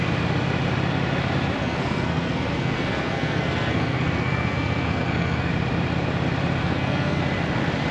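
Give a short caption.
Triumph Bonneville T120 parallel-twin motorcycle engine running at a steady cruise, mixed with steady wind and road noise.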